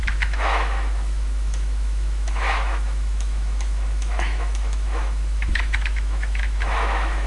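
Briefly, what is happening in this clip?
Computer mouse and keyboard clicking in short clusters.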